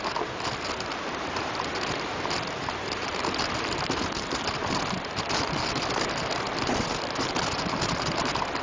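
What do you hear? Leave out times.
Steady rushing, crackling noise of a bicycle rolling over a dirt and leaf-covered path, its tyres and frame rattling, mixed with the rush of a river running high in flood.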